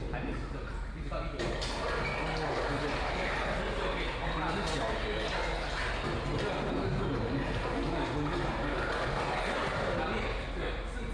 Museum of Contemporary Art, Taipei - Museum ticket hall